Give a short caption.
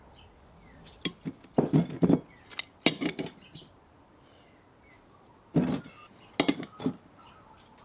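Scattered light clinks and knocks of steel square tubing and a marking square being handled and set down on a workbench, in short bunches with quiet gaps between.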